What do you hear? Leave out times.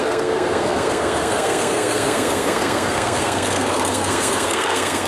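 Winged sprint car V8 engines running on a dirt oval, a steady loud wash of engine noise with no single car passing out of it.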